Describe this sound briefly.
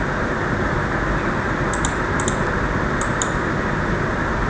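Computer mouse clicks, about ten separate sharp clicks at irregular intervals, over a steady low hiss of room and microphone noise.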